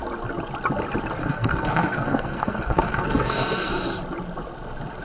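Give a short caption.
Scuba regulator breathing underwater.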